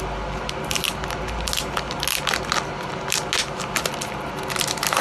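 Clear plastic trading-card sleeve crinkling and crackling as it is handled, in a string of short sharp crackles.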